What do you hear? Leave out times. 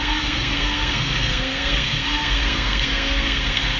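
Yamaha SX Viper snowmobile's 700 triple two-stroke engine running at a steady cruising speed, its pitch wavering slightly with the throttle, under constant wind noise.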